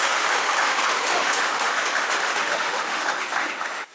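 Audience applause: dense clapping from many hands, cutting off abruptly near the end.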